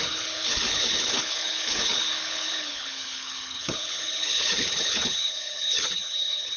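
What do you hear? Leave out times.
Light clicks and taps of metal parts being handled.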